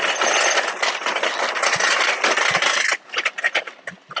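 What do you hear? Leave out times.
Metal shopping cart rolling over a tiled floor.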